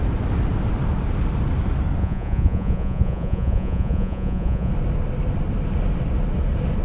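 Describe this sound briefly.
Steady road noise and wind rush heard from inside the cabin of a moving vehicle.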